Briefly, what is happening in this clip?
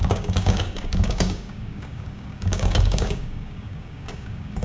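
Computer keyboard being typed on in several short bursts of key clicks with pauses between them, as shell commands are entered in a terminal.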